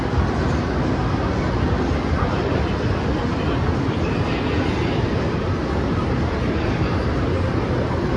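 Steady low rumble of a shopping mall's background noise, with faint distant voices.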